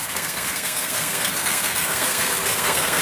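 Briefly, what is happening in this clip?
A motor running steadily.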